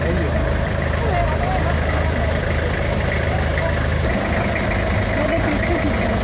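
Outdoor ambience dominated by a steady low engine hum, like a vehicle idling, with faint voices of people talking in the background.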